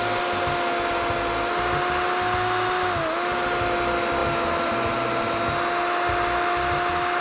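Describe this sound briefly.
Handheld power drill running steadily, boring a deep hole down through a laminated plywood rail and, by the speaker's account, through copper.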